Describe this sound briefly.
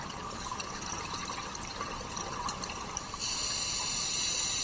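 Scuba diver breathing underwater through a regulator.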